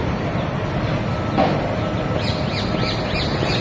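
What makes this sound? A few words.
bird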